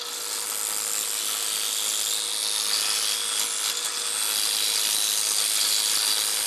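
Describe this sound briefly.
Drill press boring into a maple handle with a Forstner bit: a steady motor whine under the hiss of the bit cutting wood.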